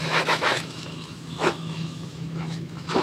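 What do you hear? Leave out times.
Foam-soaked sponges squeezed and rubbed through thick lather of soaked Purbasari Red antibacterial bar soap, giving a wet, fine crackling squish. It comes in strokes.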